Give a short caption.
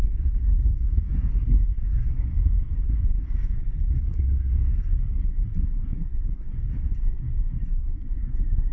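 Steady low rumble of road and engine noise inside a moving car's cabin.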